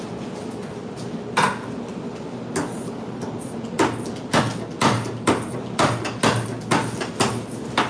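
Hand ink roller (brayer) worked back and forth over an inked mimeograph screen to add more ink where the print came out too thin. It gives a sharp click at each stroke: one near the start, then a steady run of about nine, roughly two a second.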